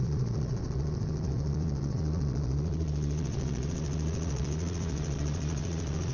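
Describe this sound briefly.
Robinson R44 Raven II helicopter heard from inside the cockpit in cruise flight: the steady drone of its Lycoming six-cylinder engine and rotors, with a strong low hum under a broad rush.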